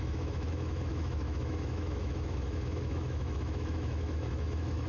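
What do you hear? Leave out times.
The 454 big-block Chevrolet V8 of a 1968 Impala, fitted with a Thumpr camshaft, idling steadily and loudly, running again after new head gaskets.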